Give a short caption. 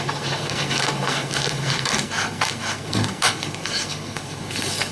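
Small scissors snipping through a sheet of wafer paper, a quick irregular run of short crisp snips as a heart shape is cut out.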